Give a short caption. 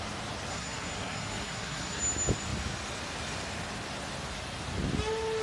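Steady rumble of city traffic.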